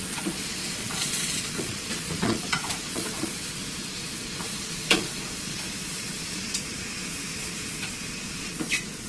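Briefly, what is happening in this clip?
Vegetables frying in a pan: a steady sizzle with scattered pops.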